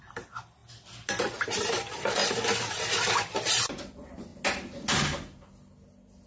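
Metal spoon scraping and clinking against a stainless steel pot while stirring milk, a busy clatter for a few seconds, then two sharp loud metallic knocks about five seconds in.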